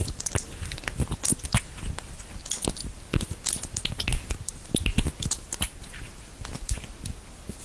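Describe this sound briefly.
Close-miked hands handling a plastic lipstick tube: irregular small clicks, taps and soft crackles.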